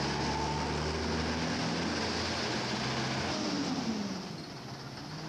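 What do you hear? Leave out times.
Diesel engine of an AEC Regent III RT double-decker bus running close by as the bus pulls past, its note rising as it accelerates.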